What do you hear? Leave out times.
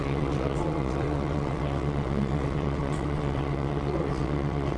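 Cabin sound of a NefAZ-5299-40-52 city bus under way: a steady engine and drivetrain drone with a strong low hum, even in level throughout.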